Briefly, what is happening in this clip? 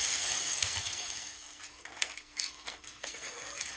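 Battery-powered Plarail toy trains running on plastic track: a steady whirring rattle of small motors and wheels, with scattered clicks and clatter.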